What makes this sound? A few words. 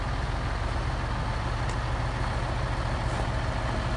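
truck engine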